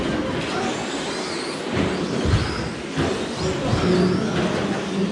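Several 1/10-scale electric short-course RC trucks racing on a carpet track: their motors whine high, rising and falling with the throttle, over a steady noise from the tyres and drivetrains. There are a few sharp knocks about one and a half to two and a half seconds in.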